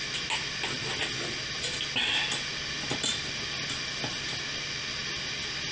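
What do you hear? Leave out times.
Knife blade clicking and knocking against a ceramic plate as hamburgers are cut in half.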